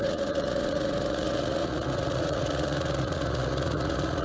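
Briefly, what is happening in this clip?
Ural motorcycle's air-cooled flat-twin engine running while riding on the road, its note shifting up and down several times with speed, over steady wind and road noise.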